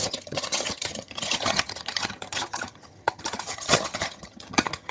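Wrapper of a Topps baseball card fat pack being torn open and crinkled: a run of irregular crackling rustles that dies away near the end.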